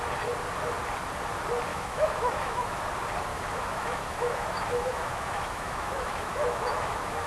Unnamed Road, Antigonos, Ελλάδα - Corn Fields
Record by: Alexandros Hadjitimotheou
Αποκεντρωμένη Διοίκηση Ηπείρου - Δυτικής Μακεδονίας, Ελλάς, 8 August, ~03:00